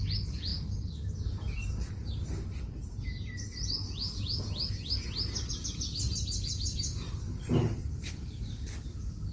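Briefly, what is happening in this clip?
Small garden birds chirping, with several quick runs of rapid high notes and scattered single chirps, over a steady low rumble.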